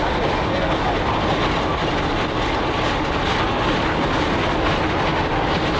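Steel roller coaster train running at speed along its track: a steady roar of wheels on the rails mixed with wind rushing over the on-ride camera.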